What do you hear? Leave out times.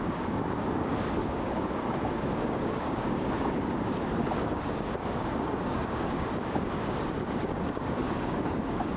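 Steady road noise of a car at highway speed: tyres running on the pavement with wind rushing past.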